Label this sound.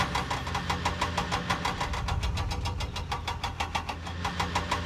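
engine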